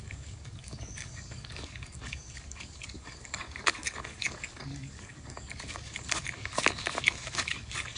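A pig chewing and munching bait food, faint, irregular crunching and smacking, with a few sharper crunches in the second half.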